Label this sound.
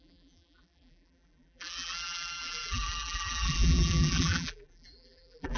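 power tool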